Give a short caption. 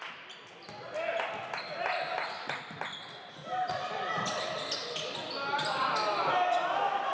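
Basketball bouncing on a hardwood gym floor, sharp repeated knocks, amid players and spectators calling out.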